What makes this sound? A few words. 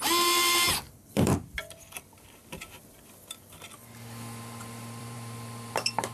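electric screwdriver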